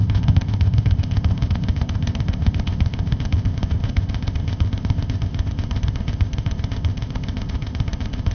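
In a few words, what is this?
motorcycle exhaust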